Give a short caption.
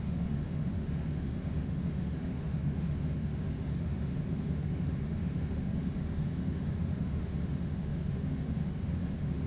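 A steady low rumbling drone, even in level throughout, with no separate knocks or other events.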